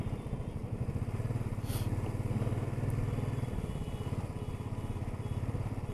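Royal Enfield Classic 350's single-cylinder engine running steadily at low road speed, heard from the saddle. Its exhaust pulses ease a little about three and a half seconds in as the throttle comes back.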